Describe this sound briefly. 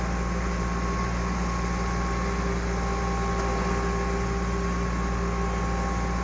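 Steady drone of an idling engine, with a constant low hum and several steady tones.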